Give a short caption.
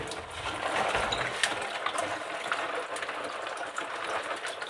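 Water pouring from a partly frozen 2-litre plastic bottle and splashing into a stainless-steel sink drain. It is the liquid left around ice that has frozen solid inside the bottle.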